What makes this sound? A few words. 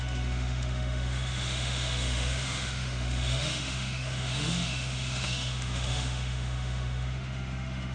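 grapple saw crane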